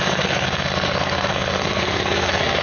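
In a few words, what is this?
vacuum pump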